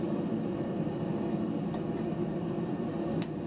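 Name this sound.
hammer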